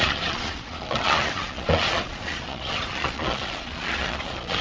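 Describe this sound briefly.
Stick broom of palm-leaf ribs sweeping dry leaves over the ground.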